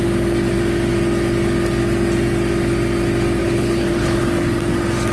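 Steady mechanical hum of running machinery, with several held tones at an even level.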